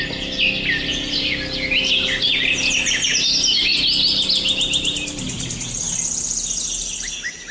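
Birdsong: several small birds chirping in a dense chorus of short high notes, with a fast, high trill near the end. Underneath, a low held tone fades out a little after halfway.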